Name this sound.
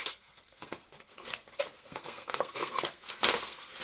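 packing material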